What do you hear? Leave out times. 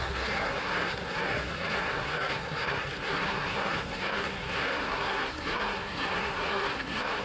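Water pouring steadily from a pipe and splashing into water below.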